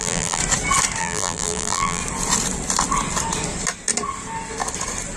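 A knife cuts through a crisp deep-fried egg-and-cabbage pakora onto a plastic plate, making a few sharp clicks and taps. Hens cluck briefly in the background.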